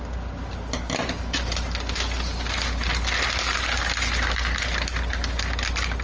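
Thin plastic piping bag crinkling and crackling as it is handled and opened out, after a few sharp clicks a little under a second in, over a steady low hum.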